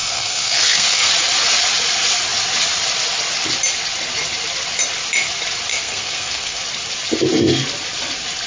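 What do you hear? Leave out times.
Marinated chicken breast pieces frying in hot oil in a pan: a faint hiss.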